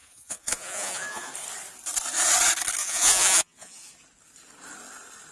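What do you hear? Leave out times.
Skateboard wheels rolling over a concrete skate bowl.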